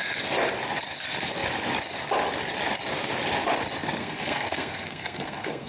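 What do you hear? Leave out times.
Dry breakfast cereal pouring from a box's plastic inner bag into a bowl, with the bag crinkling and rustling unevenly.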